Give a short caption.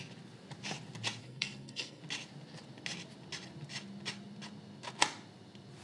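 A plastic soda bottle handled and worked with pliers while a metal valve fitting is tightened into its side.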